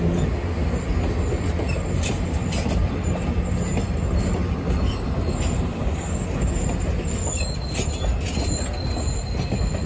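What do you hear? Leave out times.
Passenger coaches rolling past close by.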